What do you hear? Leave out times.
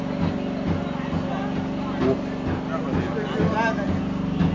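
A steady low motor hum, like an engine running without change, under faint background chatter of voices.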